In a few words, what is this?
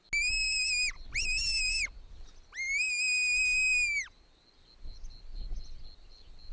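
fox whistle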